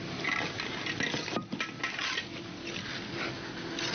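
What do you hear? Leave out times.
Bricklaying with a steel trowel: mortar scraped and spread, and many sharp taps and clinks as concrete blocks are knocked down into place. A steady low hum runs underneath.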